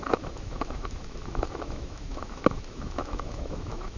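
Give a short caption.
Mountain bike riding over a rocky gravel trail, heard through a helmet-mounted camera: a continuous, muffled clatter of tyres on loose stones with frequent sharp knocks and rattles from the jolting bike and camera mount.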